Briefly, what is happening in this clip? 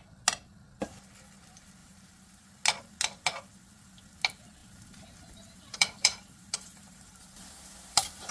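A metal spoon clicks and scrapes on a nonstick egg pan as potato batter is spread into the oiled cups, over faint sizzling oil.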